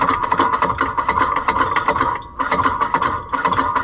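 Golf cart's belt-driven starter whirring and rattling fast as it tries to crank the engine, with a brief break about two and a half seconds in. The starter can't turn the engine over well enough; he suspects a weak battery or an engine still too stiff and dry.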